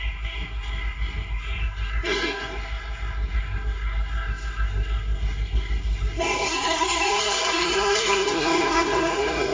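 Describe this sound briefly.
Diesel freight locomotive horn sounding for a grade crossing.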